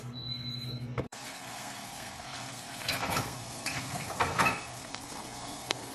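A microwave oven running with a steady hum and one high beep about half a second in. After a sudden cut, a plastic ready-rice pouch crinkles and rustles as it is squeezed and emptied into a bowl.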